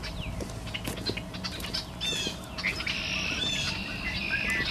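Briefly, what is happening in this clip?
Songbirds singing: repeated short trills and chirps, one after another.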